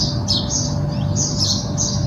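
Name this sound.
spatula stirring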